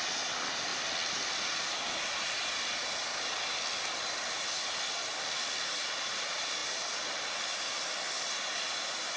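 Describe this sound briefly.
Air ambulance helicopter sitting on the ground with its turbine engine running and main rotor turning: a steady high turbine whine over a rushing hiss, unchanging throughout.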